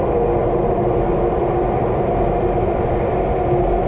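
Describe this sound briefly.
Singapore MRT electric train running along the track.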